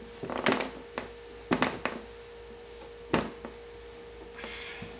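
A few sharp clicks and knocks from bar clamps being handled and tightened on a glued-up wooden board, scattered over several seconds, the loudest about three seconds in, over a faint steady hum.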